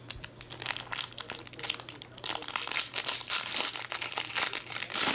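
Foil trading-card pack wrapper crinkling as it is handled and pulled open: a dense run of irregular crackles, loudest about two and a half seconds in and again near the end.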